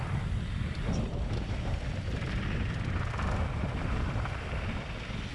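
Wind noise on a GoPro microphone over a steady low rumble, the sound of a downhill mountain bike rolling along a dirt trail.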